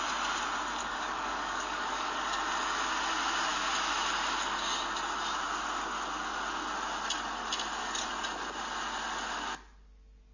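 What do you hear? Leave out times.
Steady rushing road and traffic noise recorded from a moving vehicle, with a few faint clicks.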